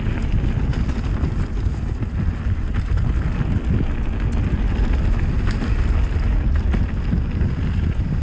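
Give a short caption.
Wind rushing over the camera's microphone, mixed with the rumble and rattle of a Calibre Bossnut mountain bike's tyres and frame on a muddy forest trail at speed.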